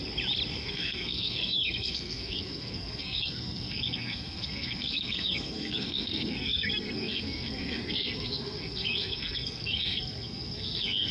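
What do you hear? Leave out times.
Steady, unbroken high-pitched insect drone with many short bird chirps and whistles over it, coming thick and fast.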